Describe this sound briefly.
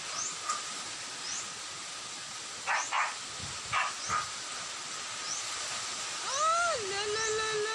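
A dog barking repeatedly in clusters of short barks, over the steady rush of strong wind and rain.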